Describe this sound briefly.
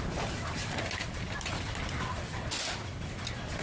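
Wire shopping cart rolling over a hard store floor: a steady low rumble from the wheels, with scattered clicks and rattles from the basket.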